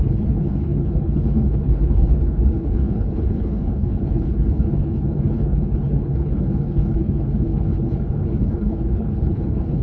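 Cabin noise of a Boeing 737-900 taxiing: its CFM56-7B engines running at idle, with a steady hum over a continuous low rumble from the rolling airframe.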